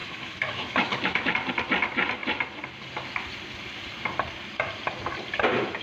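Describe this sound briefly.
Chopped onion sizzling in hot oil in a metal pan, stirred with a wooden spatula that scrapes and taps against the pan bottom.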